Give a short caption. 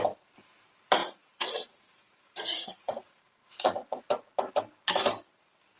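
Spatula scraping and knocking against a wok as fried rice is stirred and tossed, in quick irregular strokes.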